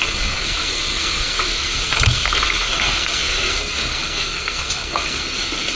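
Fire hose nozzle spraying water, a steady hiss, with one sharp knock about two seconds in.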